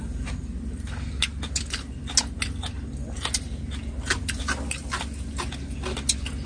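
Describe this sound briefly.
Eating sounds close to the microphone: irregular sharp clicks and taps of chopsticks, food containers and chewing, over a steady low rumble.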